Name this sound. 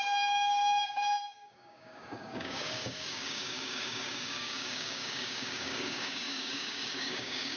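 steam train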